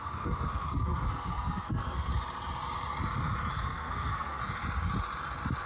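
HO scale Walthers Mainline EMD NW2 locomotive running along the track. Its motor and helical gears give a steady whine whose pitch rises and falls, with irregular low thumps.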